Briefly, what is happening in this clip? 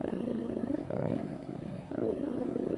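Contented domestic cat purring steadily.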